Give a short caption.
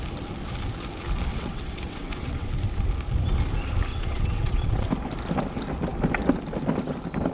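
Wind buffeting the microphone of a bike-mounted camera over a steady low rumble, with bicycle tyres crackling on a crushed-gravel trail.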